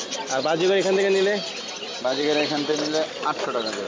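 Two long, low coos from a domestic pigeon, each about a second long, over a busy market background.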